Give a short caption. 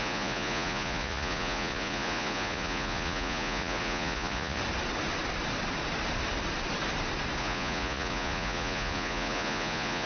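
Steady rush of river water running over shallow riffles, an even noise with no breaks.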